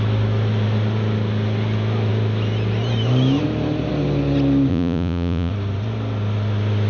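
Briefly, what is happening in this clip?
Lamborghini Aventador SV's naturally aspirated V12 through a straight-pipe Fi exhaust, running loudly at low revs with a steady deep note.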